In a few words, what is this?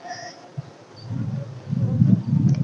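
honeybees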